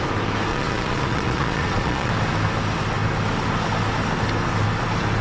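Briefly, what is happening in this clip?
Cat D6N bulldozer's diesel engine running steadily under work, a loud, even low hum with no pauses or changes.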